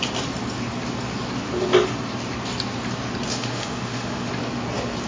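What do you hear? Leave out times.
Haircutting scissors snipping through wet hair: a few short, sharp snips.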